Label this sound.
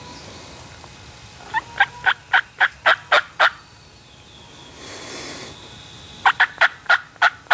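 turkey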